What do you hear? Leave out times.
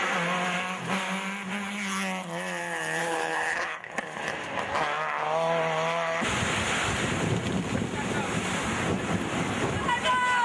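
BMW E30 M3 rally car's four-cylinder engine revving hard through the gears, its pitch climbing and falling back at each shift.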